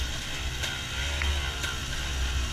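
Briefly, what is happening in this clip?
KTM trail dirt bike engine running while riding single track, revving up and down with the throttle.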